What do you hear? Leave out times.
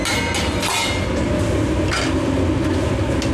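Restaurant kitchen work: dishes and utensils clinking and knocking over a steady low hum of kitchen equipment.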